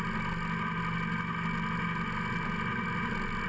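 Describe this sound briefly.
Engine of the vehicle carrying the camera, running steadily at cruising speed on the open road, heard from on board.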